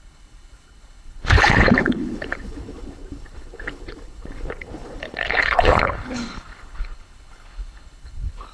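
Water splashing and sloshing against a handheld action camera as it is dipped into shallow water, in two loud splashes about one and a half seconds in and again around five and a half seconds in, with small gurgles and drips between.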